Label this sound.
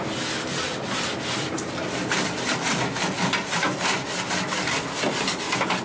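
grill grate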